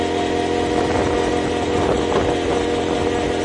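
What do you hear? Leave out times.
ATV engine running while under way.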